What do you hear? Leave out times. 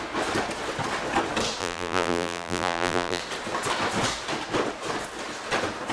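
Repeated thuds and slaps of aikido practitioners being thrown and breakfalling onto training mats, mixed with footfalls and the rustle of cotton gi, at irregular close intervals.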